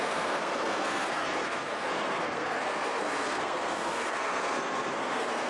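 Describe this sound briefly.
Steady rushing noise of street traffic with wind on the microphone, without a clear engine note.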